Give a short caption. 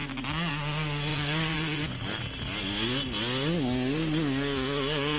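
2003 Kawasaki KX250 two-stroke dirt bike with a 270cc big-bore kit and Pro Circuit exhaust being ridden, its engine revving up and down through the turns.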